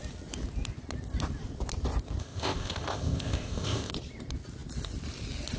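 Wood campfire crackling, with sharp irregular pops about two or three times a second over a low steady rush.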